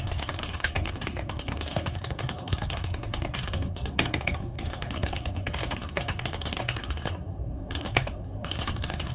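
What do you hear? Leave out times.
Fast, steady typing on a Tofu65 mechanical keyboard fitted with stock FFF switches, a brass plate and black PBT keycaps: a dense stream of key clicks and bottom-outs.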